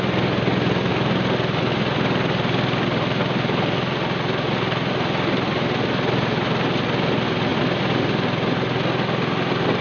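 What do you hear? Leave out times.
Engine-powered mobile corn sheller running steadily under load as whole cobs are fed into its hopper and shelled: a loud, even mechanical din over a low engine hum.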